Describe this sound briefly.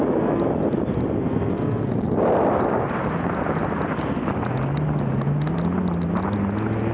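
BMW car engine pulling hard on snow, its note repeatedly climbing and dropping back as it goes up through the gears.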